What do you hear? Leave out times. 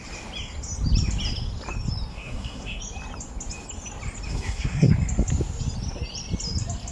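Many small birds chirping and singing together.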